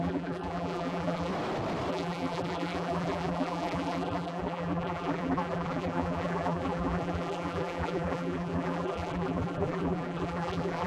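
Steam train running, heard from an open carriage window, with heavy wind buffeting on the microphone drowning out the detail. Near the end a single steady whistle note begins.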